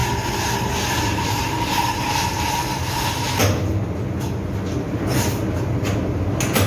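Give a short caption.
Steady mechanical drone of a ship's engine room machinery, heard from inside the main engine crankcase.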